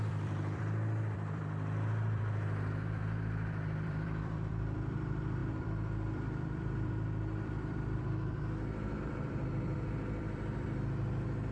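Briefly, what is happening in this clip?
Detroit Diesel two-stroke engine of an old wheel loader idling steadily.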